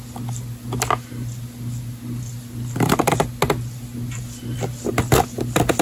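Plastic blister-pack packaging of a carded diecast car being handled and turned in the hand: scattered light clicks and taps, a cluster about two and a half seconds in and more near the end, over a steady low hum.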